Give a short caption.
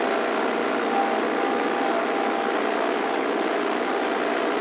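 Massey Ferguson 1020 compact tractor's 1.1-litre diesel engine running steadily under load, pulling a disc harrow through a field.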